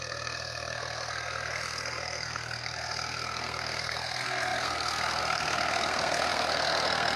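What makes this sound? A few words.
tractor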